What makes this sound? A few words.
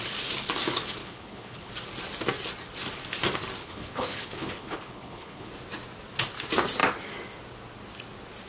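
plant rustling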